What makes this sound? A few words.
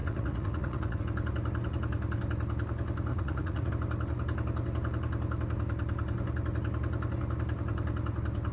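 car engine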